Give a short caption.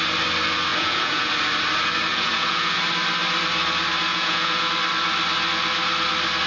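HH Roberts 14x40 CNC lathe running under power: a steady whirring machine hum with several steady tones.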